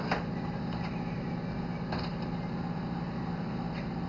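Steady low hum of the circulated-air incubator's fan, with a few faint clicks of eggs being shifted in the plastic tray near the start and about two seconds in.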